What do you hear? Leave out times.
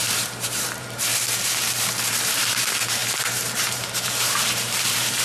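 Bubble wrap crinkling and crackling as a wrapped item is lifted out of a cardboard box and turned in the hands.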